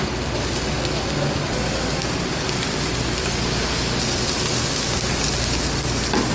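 Salt-grilled eel pieces sizzling steadily on a hot tabletop grill plate, with a couple of faint clicks near the end.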